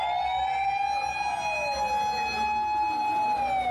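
Aerial-ladder fire truck's siren wailing: a high steady tone that starts to slide down in pitch near the end, with a second siren tone falling beneath it.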